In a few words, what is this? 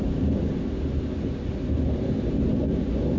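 thunder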